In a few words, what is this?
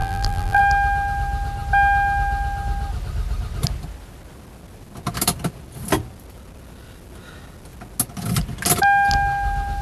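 car engine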